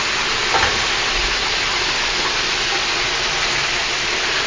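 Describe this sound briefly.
Chicken wings deep-frying in hot oil in an aluminium wok: a steady bubbling sizzle from the first fry, the wings still pale and left to set.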